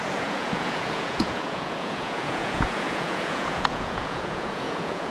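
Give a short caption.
Mountain bike descending a dirt forest trail: wind buffeting the camera microphone and tyres rolling over dirt.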